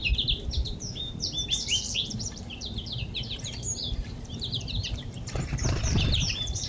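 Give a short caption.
Several small songbirds chirping and trilling busily at a seed feeder.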